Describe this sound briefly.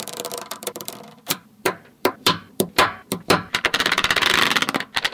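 Small magnetic balls clicking sharply as they snap together one by one. Between the clicks come stretches of dense rattling scrape as rows of balls are shifted and a card is drawn across a sheet of them.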